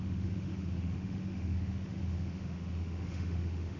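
Steady low electrical or mechanical hum with a low rumble, like a fan or air-conditioning unit running, with a couple of faint light ticks.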